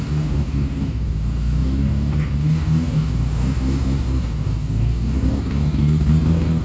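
Bugeye Sprite race car's engine running steadily, with a deep, even note.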